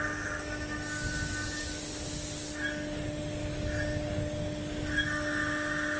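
CNC router spindle running with a steady whine while its bit engraves a wood panel, with higher tones coming and going in short spells as the head moves along the cut.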